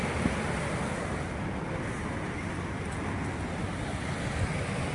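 Steady rushing of white water falling and pouring through a narrow rock canyon, with wind buffeting the microphone.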